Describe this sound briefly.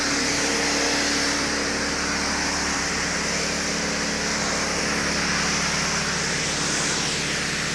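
Pressure washer at work.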